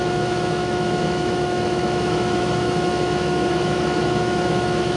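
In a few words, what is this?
table saw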